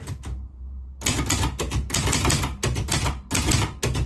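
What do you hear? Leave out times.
Silver-Reed Seventy manual portable typewriter being typed on.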